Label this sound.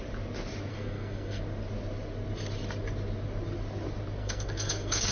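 clatter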